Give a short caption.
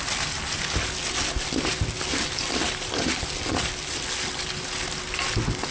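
Julienned radish being tossed and squeezed with chili seasoning by plastic-gloved hands in a stainless steel bowl.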